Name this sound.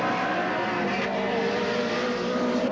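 race car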